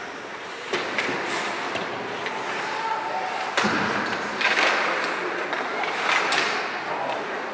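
Steady noise from a sports match, broken by several sharp thuds and knocks.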